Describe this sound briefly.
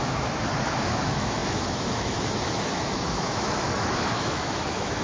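Caribbean surf breaking and washing up a shallow beach.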